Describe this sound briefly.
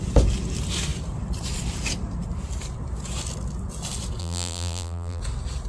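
Footsteps crunching and rustling through dry fallen leaves close to the microphone.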